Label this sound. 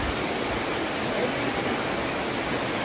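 hiss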